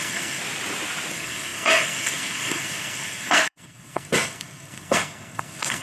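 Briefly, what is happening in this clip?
Bolo knife chopping dry bamboo.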